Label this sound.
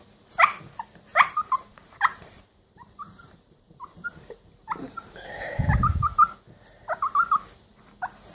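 dog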